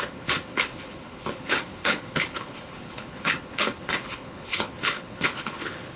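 A tarot deck being shuffled hand over hand. Packets of cards slap together in a string of crisp taps, about two to three a second.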